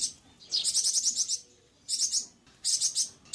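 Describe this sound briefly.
Golden-headed cisticola (burung flamboyan) singing.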